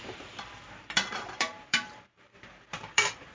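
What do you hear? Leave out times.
A metal utensil clanking and scraping against a metal cooking pot as chicken pieces are stirred while being sautéed, with several sharp knocks at uneven intervals.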